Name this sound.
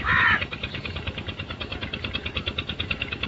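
crow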